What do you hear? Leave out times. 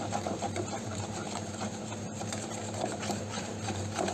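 Wire whisk beating thin cake batter in a ceramic bowl: fast, faint, uneven ticking of the wires against the bowl with wet slapping of the batter, over a low steady hum.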